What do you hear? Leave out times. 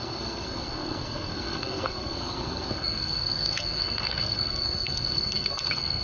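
Pond-side ambience.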